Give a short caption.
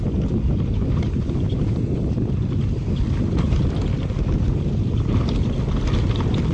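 Wind buffeting a GoPro's microphone over the rumble and rattle of a mountain bike descending a rough, dry dirt trail, with scattered clatters as it hits roots and bumps.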